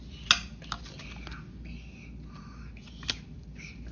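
Stadium Club football trading cards being flipped through by hand, sliding against each other with soft rustles and a few sharp snaps, the loudest about half a second in and just after three seconds.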